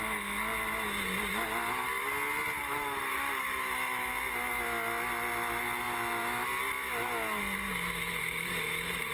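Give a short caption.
Engine of an open-wheel single-seater race car heard from on board.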